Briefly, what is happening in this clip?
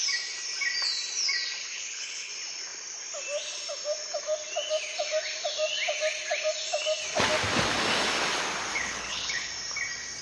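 Outdoor nature ambience of birds chirping and singing: repeated short chirps and falling whistled notes.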